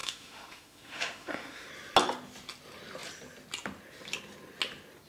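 Close-up eating and tableware sounds: scattered clicks and clinks as food, plates and a soda can are handled, with one sharp knock on the table a little over one and a half seconds in.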